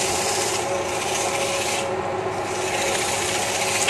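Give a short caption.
Hand-held sandpaper rubbing against a large wooden stool blank spinning on a wood lathe: a steady rasping hiss that drops out briefly now and then as the paper lifts off. Under it runs the lathe's steady hum.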